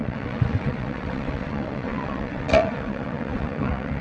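A single short metal clink, about two-thirds of the way in, as a steel plate is set over a cooking pan as a lid, over a low steady background noise.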